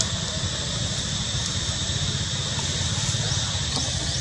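Steady outdoor background noise: a continuous low rumble with a steady high-pitched drone above it, and no distinct calls.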